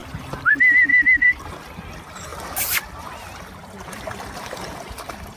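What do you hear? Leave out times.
A person whistling to call the dog back.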